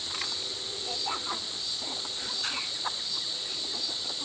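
Backyard hens clucking softly as they peck at scattered feed, over a steady high chorus of crickets.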